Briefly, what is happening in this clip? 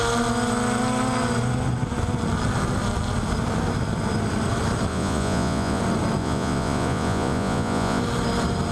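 DJI Phantom quadcopter's motors and propellers whining in flight, heard from the on-board camera.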